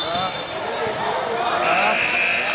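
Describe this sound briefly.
Basketball dribbled and bouncing on a hardwood gym floor during a game, with players and onlookers calling out.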